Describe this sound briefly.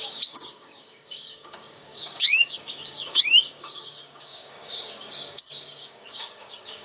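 Female domestic canary giving its mating call.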